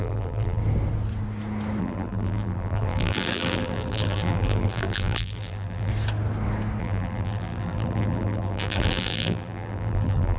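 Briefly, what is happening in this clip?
Steady low hum of an idling vehicle engine, with clanks and scrapes of scrap metal several times as pieces of ducting and steel are handled and loaded.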